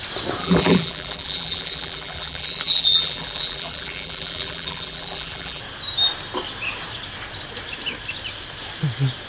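Small birds chirping in quick short calls over a steady faint high hiss of outdoor ambience, with one sharp knock about a second in.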